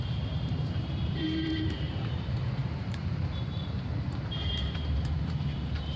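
Distant traffic rumbling steadily, with several short honks of vehicle horns, the loudest about one and a half seconds in.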